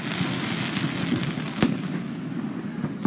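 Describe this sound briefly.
Aerial fireworks bursting overhead.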